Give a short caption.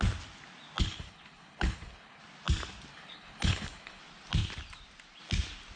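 Hatchet chopping into a fallen log.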